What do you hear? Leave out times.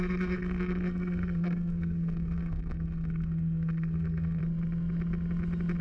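Motorcycle engine running at a steady road speed, its pitch slowly rising and falling with the throttle.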